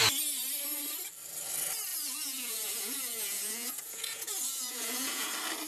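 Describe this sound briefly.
Knocks, clanks and rattles of a top-loading washing machine's sheet-metal cabinet and lid being handled and pried at.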